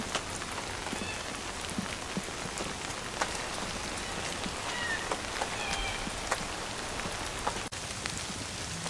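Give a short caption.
Light drizzle falling: a faint, steady hiss with scattered ticks of single drops.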